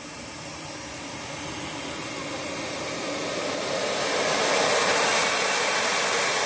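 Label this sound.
jet turbine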